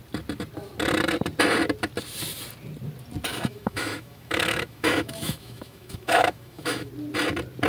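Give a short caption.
Felt-tip marker drawing on paper: a run of short scratchy strokes with uneven pauses between them.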